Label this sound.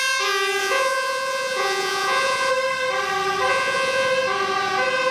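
fire truck siren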